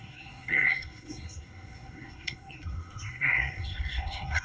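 Birds calling outdoors: two short, clear calls, one about a second in and one at about three and a half seconds, with fainter chirps between them. A single sharp click comes midway.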